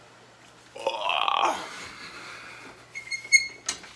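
A man's brief throaty vocal sound, just under a second long, about a second in. Near the end come a few quick high-pitched pips and a couple of sharp clicks.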